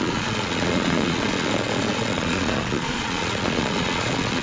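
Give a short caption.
Electric hand mixer running steadily at speed, its beaters whipping eggs, sugar and ovalet in a stainless steel bowl. This is the long beating that turns the batter pale and thick for a sponge cake.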